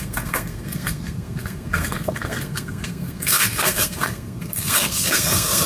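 A crinkly foil-lined candy wrapper being torn and peeled off a cone-shaped sweet by hand, crackling in irregular bursts that are busiest in the second half.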